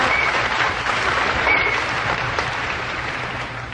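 Concert audience applauding, slowly dying away near the end, with a few brief high tones over it.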